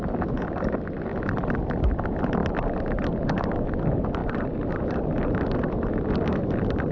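Heavy rain falling on the sea and on the camera: a dense, irregular patter of drops over a steady low rush, with wind buffeting the microphone.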